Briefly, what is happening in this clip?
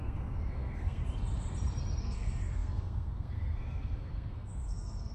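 Outdoor evening ambience.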